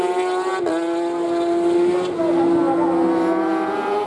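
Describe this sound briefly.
Racing superbikes' 1000 cc inline-four engines as the bikes brake, downshift and accelerate through a corner. Several engines sound at once, their pitch rising and falling with no break.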